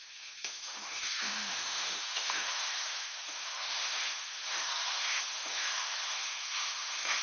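Minced meat frying in hot oil and masala in a kadhai, a steady sizzle, stirred with a steel spoon. The sizzle gets louder about half a second in as the meat is turned into the hot pan.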